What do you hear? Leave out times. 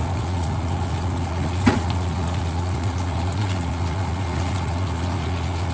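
Pork and napa cabbage sizzling in a frying pan over a steady low hum, as long chopsticks stir the food.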